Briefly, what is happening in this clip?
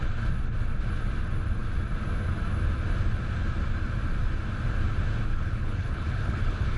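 Onboard sound of a solar race car driving at speed: a steady rush of wind and road noise.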